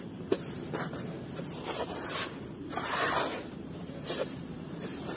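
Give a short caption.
Hands raking and crumbling loose dry red dirt in a basin: a gritty rustling with a run of soft swishes.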